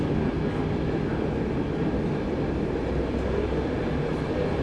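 Stockholm Metro train running through a tunnel, heard from inside the passenger car: a steady rumble of wheels on rails and traction motors.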